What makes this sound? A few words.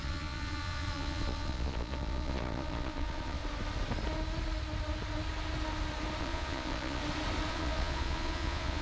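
drone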